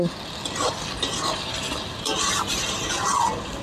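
Spatula stirring mushrooms frying in spiced oil in a metal karahi: a steady sizzle with scraping against the pan, and one sharp click a little over two seconds in.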